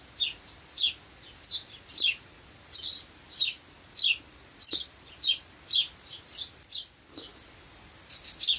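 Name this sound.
sparrow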